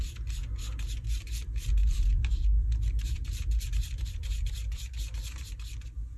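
Palette knife scraping over a paper plate as it mixes white acrylic paint into blue: a fast run of scratchy strokes, about four or five a second, that stops about five and a half seconds in.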